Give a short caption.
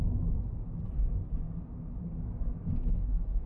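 Road and wind noise from a moving compact car: a steady low rumble with occasional bumps.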